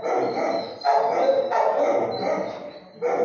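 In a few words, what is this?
dog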